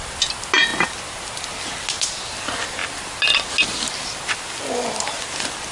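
Cast iron Dutch oven lid clanking as it is set onto the pot, followed by a few sharper metallic clinks as the lid and a metal lid lifter are handled and put down on the stones. The loudest clank comes about half a second in, with the clinks over the next three seconds.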